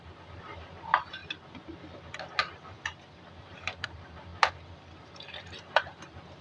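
Metal ladle stirring milk and tea leaves in a metal saucepan: about ten irregular clinks and taps of the ladle against the pan, the first with a duller knock.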